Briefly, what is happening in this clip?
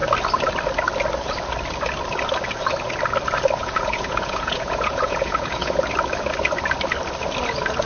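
River water trickling and babbling steadily, with many small splashes and drips.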